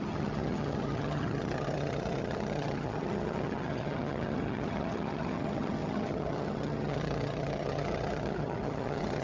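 Go-kart engine running in a steady drone, with small shifts in pitch.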